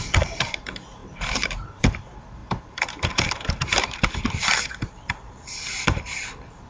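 Typing on a computer keyboard: irregular runs of key clicks with short pauses between them and a few heavier single keystrokes, stopping about six and a half seconds in.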